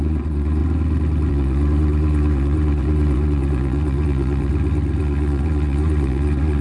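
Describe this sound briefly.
Cold start of a 2017 Camaro SS 1LE's 6.2-litre LT1 V8 through a Stainless Works cat-back exhaust in Sport Mode.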